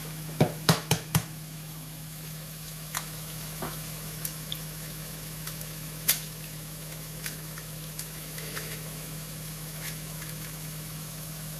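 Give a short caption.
Potato, onion and tomato mixture sizzling gently in a frying pan over a low gas flame, with sharp taps in small clusters at intervals as eggs are cracked against the pan and dropped in. A steady low hum runs underneath.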